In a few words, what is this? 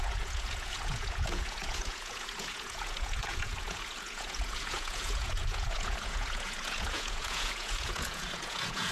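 hand saw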